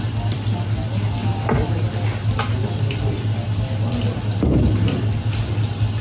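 Tap water running steadily from a hose spray nozzle onto a cutting board, over a low steady hum. There are two knocks from the board, a light one early and a louder one a few seconds later, as a knife works a fish.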